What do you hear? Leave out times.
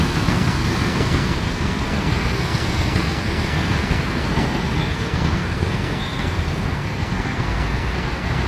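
Busy city road traffic: cars, taxis and motorbikes driving past, a steady, dense rumble of engines and tyres.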